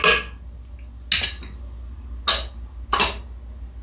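A quick run of about eight ringing clinks within a second, as a small glass prep dish is knocked against the stainless-steel stand-mixer bowl to empty it, then three single clinks of dishes being handled.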